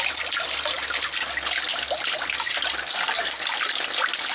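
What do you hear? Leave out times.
Water in a garden fish pond splashing and trickling steadily, a dense continuous patter of small splashes with no pauses.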